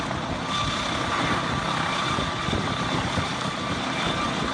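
Helicopter hovering close by: a steady, loud rotor thrum with a faint high turbine whine over it.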